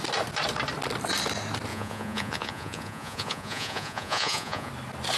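Handling noises: scattered light clicks and taps, with a louder rustle about four seconds in and another near the end, over a faint low hum.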